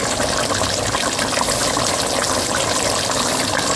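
Thick chicken curry simmering in a pot on a lit stove: a steady hiss with small bubbling pops.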